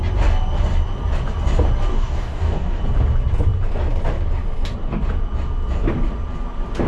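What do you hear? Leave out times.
Škoda Anitra 03T6 tram running on its track: a steady low rumble.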